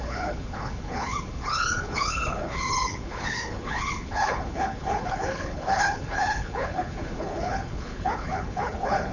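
Litter of pit bull puppies whimpering and yipping in short, high, arching squeals, several a second and overlapping, as they crowd together at a shared feeding pan.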